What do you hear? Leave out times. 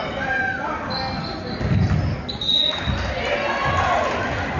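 Basketball being dribbled and bounced on a gym court during a game, with many people talking, all echoing in a large hall.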